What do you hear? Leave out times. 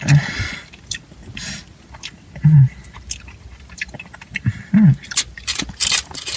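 A person chewing milk chocolate: soft, irregular mouth clicks and smacks, with a few brief low hums.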